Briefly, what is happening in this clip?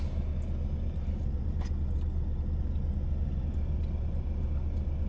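Steady low hum of a car idling, heard inside the cabin, with a couple of faint clicks.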